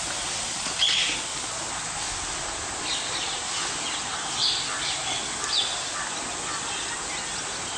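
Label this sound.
bird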